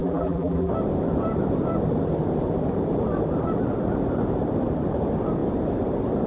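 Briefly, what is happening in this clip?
Geese honking at a distance, many short calls repeating throughout, over a steady low background rumble.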